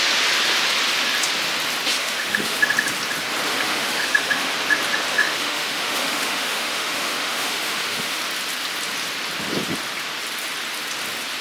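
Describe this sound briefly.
Moderate rain falling steadily in a windstorm.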